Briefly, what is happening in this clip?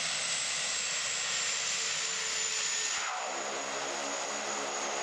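de Havilland Canada DHC-6 Twin Otter's turboprop engines running through the landing roll and taxi, a steady high turbine whine over propeller noise.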